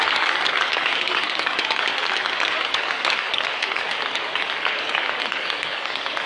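Audience clapping steadily, with a brief high-pitched call right at the start.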